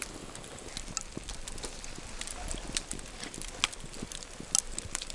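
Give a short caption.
Wood campfire crackling, with irregular sharp pops and snaps over a faint hiss.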